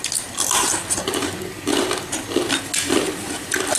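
Light, scattered clicks and taps of eating utensils against dishes and food containers, irregular and spread through the few seconds.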